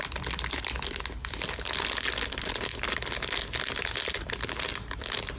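Clear plastic zip-lock bag of ink sample vials crinkling as it is handled and turned over, a faint, irregular crackle that gets busier about one and a half seconds in.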